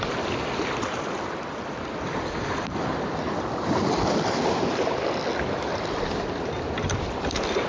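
Small waves washing in over a rocky, cobbled shoreline, swelling about three and a half seconds in, with some wind on the microphone. A few light clicks near the end.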